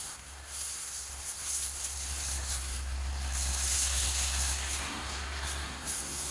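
Thin plastic shopping bags crinkling and rustling as a hand rummages through them, with a low rumble underneath that is loudest midway.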